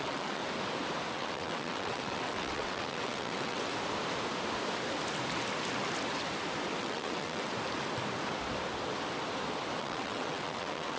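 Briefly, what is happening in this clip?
Whitewater rapid rushing steadily over rock ledges, heard close up from a kayak in the current.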